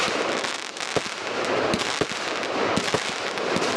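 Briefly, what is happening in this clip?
Aerial fireworks bursting in a rapid barrage.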